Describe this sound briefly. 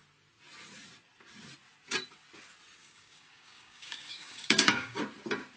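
Steel parts being handled and fitted on a wooden workbench: irregular clinks and knocks.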